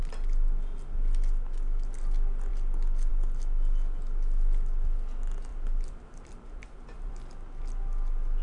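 Close, wet chewing of spaghetti, with short clicks and scrapes of a fork against the plate, over a steady low hum.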